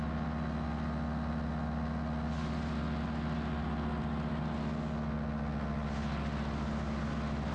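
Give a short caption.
Electric motors and propellers of an FPV model aircraft running steadily, a droning hum of several tones with air rushing over the onboard microphone.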